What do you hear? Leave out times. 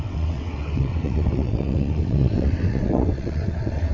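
Business jet's turbofan engines at takeoff power during its takeoff roll, a steady low rumble.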